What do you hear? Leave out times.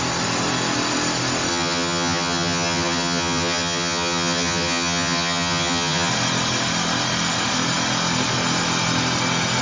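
Double-head CNC wood lathe turning two wooden spindles at once: steady machine hum under the continuous hiss of the cutting tools shaving the spinning wood, slowly getting louder.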